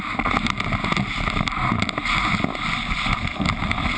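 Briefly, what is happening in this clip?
Snowboard sliding over snow at speed, with wind buffeting the camera microphone: a loud, rough, continuous rushing and scraping.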